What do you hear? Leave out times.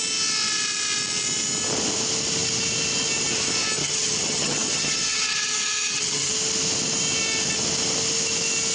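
Makita GD0600 die grinder running at a steady high pitch while its burr grinds along a crack in a cast aluminium starter motor end case, cutting the crack out to prepare it for TIG welding.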